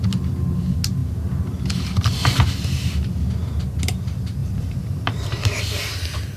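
A few faint, scattered clicks and two short rustles over a low steady hum of room noise.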